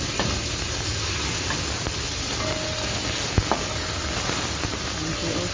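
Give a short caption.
Ginger slices, minced garlic and fermented black beans sizzling steadily in hot oil in a wok, stirred with a plastic spatula that scrapes and taps the pan now and then. The aromatics are frying until fragrant.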